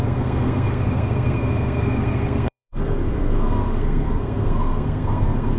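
Farm tractor's diesel engine running steadily. The sound cuts out completely for a moment about two and a half seconds in, at an edit, then the same engine drone resumes.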